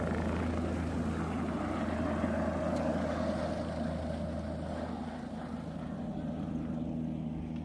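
Helicopter running on the helipad: a steady rotor and turbine noise over a low hum, easing off slightly in the second half.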